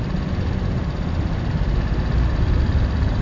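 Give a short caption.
Low, steady rumble of motorbike engines idling in stopped traffic, mixed with street traffic noise.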